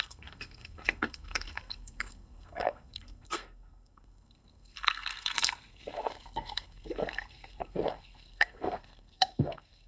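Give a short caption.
Close-miked chewing of crunchy food with the mouth closed: a dense run of small crunches.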